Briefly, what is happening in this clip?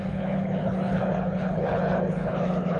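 A Republic of Singapore Air Force training aircraft flying past, a steady engine drone that grows gradually louder as it approaches.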